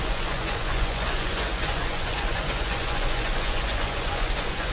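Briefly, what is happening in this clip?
Steady rain falling on leafy shrubs and the ground, with many separate drops hitting close by.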